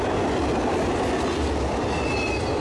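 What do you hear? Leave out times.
Long intermodal freight train of container and trailer cars rolling past close by: the steady noise of steel wheels running on the rails, with a few brief faint wheel squeals now and then.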